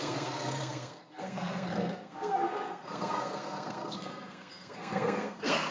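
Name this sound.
big cat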